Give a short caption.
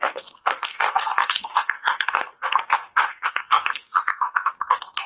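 Crunching and chewing of ice blocks coated in thick matcha powder: a rapid run of crackly crunches as the ice is bitten and broken between the teeth, with a couple of short pauses.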